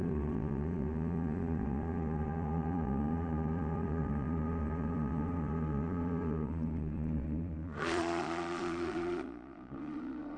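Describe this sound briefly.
2019 Chevrolet Corvette ZR1's supercharged 6.2-litre V8 at full-throttle acceleration, heard from inside the cabin.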